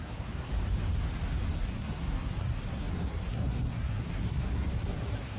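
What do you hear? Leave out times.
Steady rain falling.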